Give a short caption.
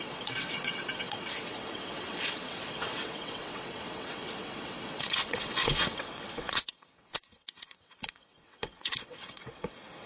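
Scattered small clicks and handling noises from fingers and tools working at a fly-tying vise, over a steady faint hiss.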